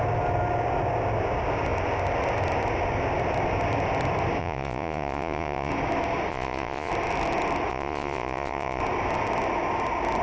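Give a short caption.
Jet airliner engines running: a steady, loud noise with a whine that slowly drops in pitch while the deep rumble fades.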